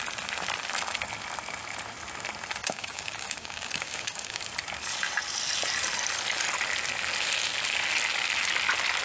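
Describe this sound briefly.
Eggs and black pudding frying in oil in a cast iron pan: a steady sizzle with scattered sharp pops of spitting fat.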